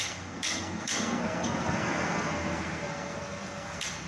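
Sharp knocks, three about half a second apart near the start and one more near the end, over a rush of noise that swells and fades in the middle.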